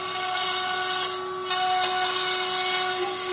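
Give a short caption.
CNC router spindle running with a steady whine while its bit cuts into a white sheet.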